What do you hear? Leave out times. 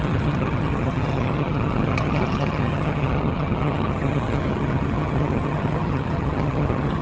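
Steady rush of water pouring out of a concrete spillway culvert and churning in the pool below, with wind buffeting the microphone.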